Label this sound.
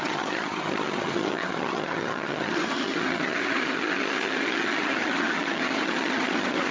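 motocross bikes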